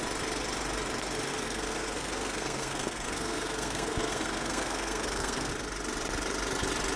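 Steady mechanical clatter and hum of a film projector running, with a fast even flutter and a few faint ticks.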